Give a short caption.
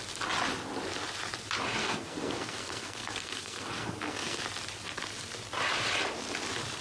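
Hands squeezing and crumbling loose gym chalk powder and soft broken chalk pieces.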